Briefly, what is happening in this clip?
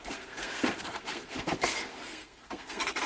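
Cardboard shipping box being closed by hand, with its flaps and the bubble-wrap packing rustling, scraping and knocking in irregular bursts.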